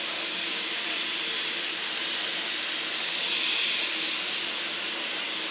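Steam locomotive venting steam in a steady, even hiss.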